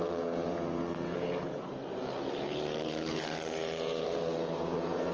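Several speedway motorcycles' 500 cc single-cylinder engines racing, the engine note dipping about two seconds in and then rising again as they rev back up.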